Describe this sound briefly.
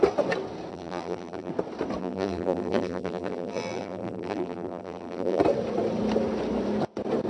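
Safari game-drive vehicle driving off-road over rough ground: the engine runs steadily under a string of irregular knocks and rattles from the jolting body.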